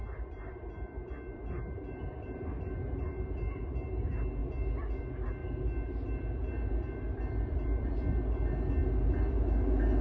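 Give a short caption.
Grade-crossing warning bell ringing steadily as a loaded coal train approaches behind EMD SD70ACE diesel locomotives.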